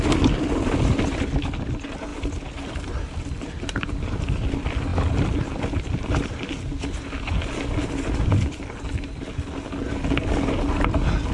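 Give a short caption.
Mountain bike riding a dirt trail: wind buffeting the microphone, tyre noise and the bike rattling over bumps, with a steady low hum throughout.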